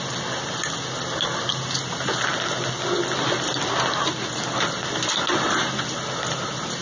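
Soft water sloshing and scattered small clicks as a black-throated monitor lizard shifts in a shallow tub of water and noses at a raw chicken leg, with a sharper burst of clicks and splashing about five seconds in, over a steady low hum.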